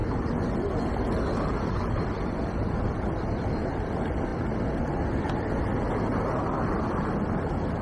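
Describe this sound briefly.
City street ambience: a steady rumble of road traffic, with wind noise on the microphone.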